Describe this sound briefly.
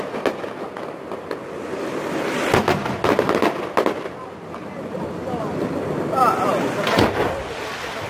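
Aerial fireworks display: shell bursts and crackling follow one another in quick succession.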